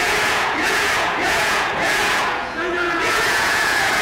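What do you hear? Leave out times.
A team of junior-high baseball players shouting a rhythmic yell together, loud, in short phrases with brief breaks between them.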